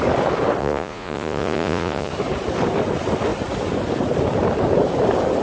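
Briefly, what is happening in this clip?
Red Sea surf breaking and washing over the rocks of a boulder seawall, with wind buffeting the microphone.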